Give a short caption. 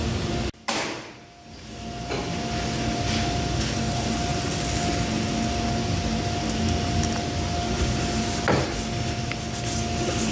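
Steady workshop machine hum, with handling noise as a pneumatic impact wrench is wiped and turned over by hand.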